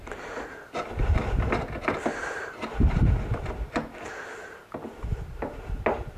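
Hand router plane's cutter shaving and scraping across the bottom of a lap-joint recess in poplar, in several irregular push-and-pull strokes with small knocks of the plane's base on the wood. The cutter is at its set depth, making contact across the bottom on final flattening passes.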